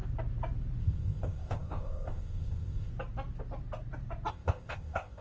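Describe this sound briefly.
Backyard hens clucking in short repeated calls.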